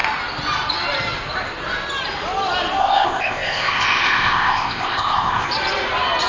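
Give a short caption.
Basketball being dribbled on a hardwood gym floor during live play, with spectators' voices and calls echoing through the gym.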